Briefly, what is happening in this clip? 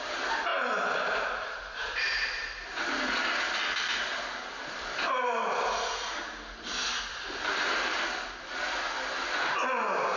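A heavy Smith-machine squat set with resistance bands.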